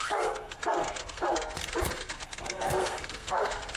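Dog barking over and over, a bark about every half second to second, with two sharp clicks in the middle.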